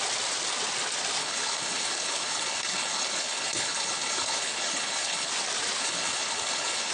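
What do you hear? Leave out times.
Axe striking and splitting firewood logs.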